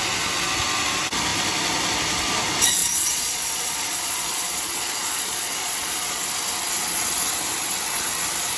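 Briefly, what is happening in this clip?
Homemade band sawmill's steel blade cutting lengthwise through a coconut-palm log.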